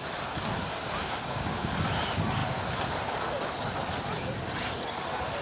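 A pack of radio-controlled 2WD off-road buggies racing, a steady busy noise of their motors and tyres with faint high whines that rise and fall.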